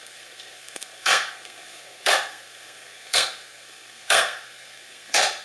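Five sharp, evenly spaced impacts, about one a second, each with a short fading tail.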